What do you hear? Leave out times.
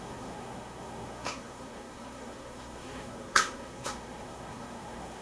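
Handling clicks from the plate tuning knob of a Drake L4B linear amplifier being turned to retune it, about seven short sharp clicks.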